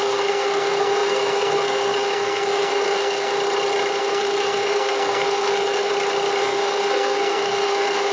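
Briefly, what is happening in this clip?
Milling machine running steadily, its 45-degree chamfering end mill taking a light pass of a few thousandths along the edge of an aluminium block. A constant machine hum with a steady tone over a hiss.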